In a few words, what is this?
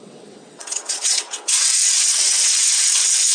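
workshop handling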